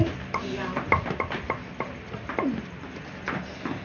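Cleaver knocking on a round wooden cutting board while chopping, a run of quick, irregular knocks around the first two seconds and a few more later.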